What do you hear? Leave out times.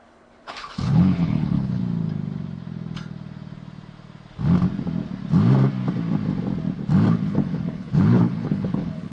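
BMW M3 G81 Touring's twin-turbo straight-six accelerating hard past.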